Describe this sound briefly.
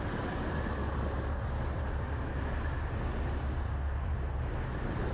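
A vehicle engine running steadily with a low rumble as it rolls slowly across a paved lot, over a constant haze of road and air noise.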